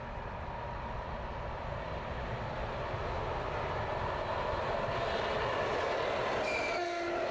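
Electric train running on the main line, its rumble and a steady whine growing louder as it approaches. A short high tone sounds about six and a half seconds in.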